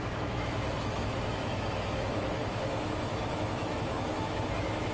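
Truck's diesel engine and road noise heard inside the cab while driving at road speed: a loud, steady low drone.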